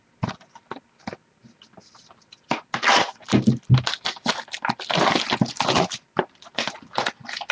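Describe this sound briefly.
A sports card pack being torn open and handled: irregular bursts of tearing, crinkling wrapper and rustling, coming in clusters with short pauses between.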